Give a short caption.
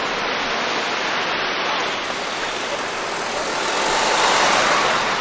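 Sea waves breaking and washing up on a beach.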